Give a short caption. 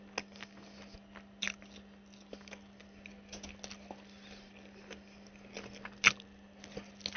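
Close-up chewing and crunching of crispy-coated fried chicken: many short crunches and wet mouth sounds.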